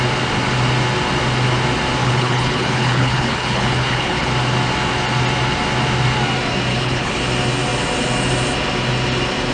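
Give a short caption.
Ultrasonic cleaning tank running: a steady low buzzing hum with a hiss over it.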